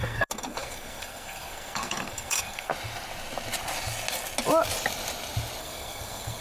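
Utensil stirring in a steel pot of steaming vegetables over a stove, with a steady hiss of steam and sizzling and a few sharp metal clicks and scrapes against the pot between about one and a half and four and a half seconds in.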